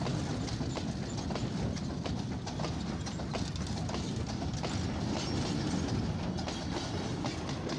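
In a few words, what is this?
freight train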